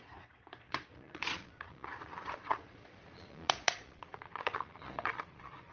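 Cardboard phone-box packaging and charger being handled: scattered sharp clicks and taps with brief rustling, the loudest a close pair of clicks about three and a half seconds in.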